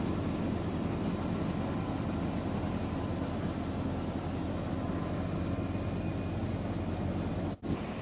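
Tractor-driven mung bean thresher running: a steady drone of the tractor engine, the PTO shaft, the belts and the spinning threshing drum. The sound drops out for an instant near the end.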